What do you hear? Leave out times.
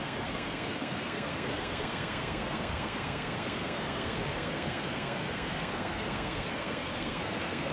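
Steady rushing of water from a jungle river and waterfall, an even hiss with no other sound standing out.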